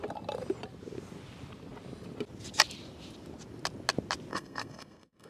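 Wood fire in a metal fire barrel crackling: scattered sharp pops and snaps, the loudest about two and a half seconds in, followed by a brief hiss.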